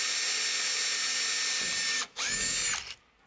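Power drill running steadily as it bores a hole through a truck's fiberglass hood for a light's power wire. About two seconds in it stops, spins up again briefly with a rising whine, then stops.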